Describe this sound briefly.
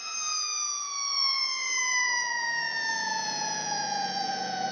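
Fire engine responding.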